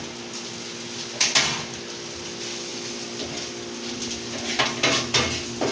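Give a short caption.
A metal knife blade tapping and scraping on a flat stovetop griddle as meat, ham, cheese and green onion are chopped and mixed together. A handful of sharp taps come at irregular intervals over a steady low hum.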